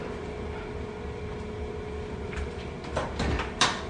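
Oven door being opened to take out a baking dish: a few knocks and clacks about three seconds in, the sharpest just before the end, over a steady low hum.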